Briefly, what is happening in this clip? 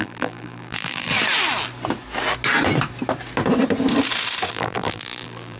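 Electric screwdriver running in short bursts as it backs screws out of a machined aluminium housing. The first burst rises in pitch as the motor spins up. Between the bursts there are sharp metallic clicks and scrapes as the screws and the metal plate are handled.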